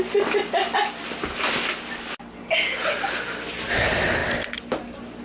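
A person laughing in short, broken bursts, on and off.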